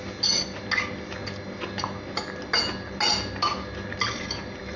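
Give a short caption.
Metal fork clinking and scraping against a white ceramic plate while picking up noodles: irregular clusters of sharp clicks over a faint steady hum.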